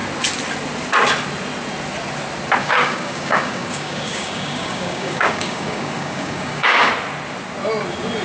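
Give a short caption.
Steel scaffolding parts being handled and knocked together.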